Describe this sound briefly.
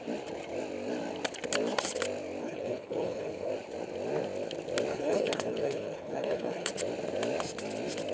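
Dirt bike engine revving up and down in quick bursts as the bike pushes through deep water on a flooded trail, with sharp knocks and splashes.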